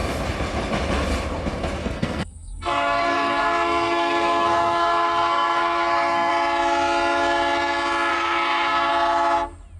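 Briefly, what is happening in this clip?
Freight train of tank cars rolling past close by, its wheels clattering over the rail joints.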